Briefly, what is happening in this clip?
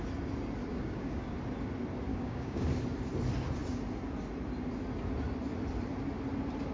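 Inside a moving Ursus city bus: steady rumble of the bus under way, with a few short knocks or rattles from the cabin.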